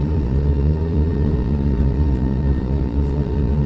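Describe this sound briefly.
Cabin noise inside an Airbus A321 taxiing after landing: a steady low rumble from the engines at idle and the rolling airframe, with faint steady humming tones over it.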